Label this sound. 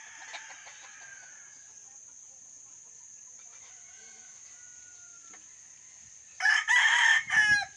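rooster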